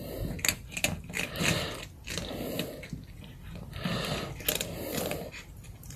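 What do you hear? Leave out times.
Cats chewing and crunching food in a rapid, irregular series of small crunches.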